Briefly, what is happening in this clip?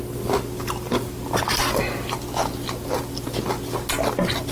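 Close-up mouth sounds of someone chewing raw damselfish eaten bone-in: small wet crunches and clicks as the tough little bones are bitten through.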